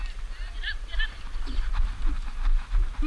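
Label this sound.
vocal call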